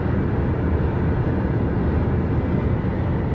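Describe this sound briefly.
Steady low road and engine rumble inside a car at highway speed.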